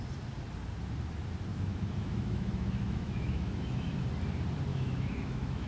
Glendale Cemetery North
Recorded on Mother's Day, Sunday, May 14, 2017 at 1:50pm. It was windy, and the sound was edited lightly to remove exceptionally loud wind noise. The sound was recorded using a Zoom Q3HD Handy Video Recorder and Flip mini tripod that was set on the ground. I sat under trees in order to try to capture the rustling of leaves, which can be heard toward the end of the recording.